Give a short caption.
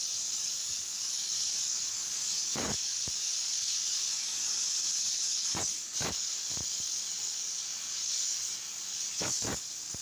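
Laser cutting machine cutting steel plate.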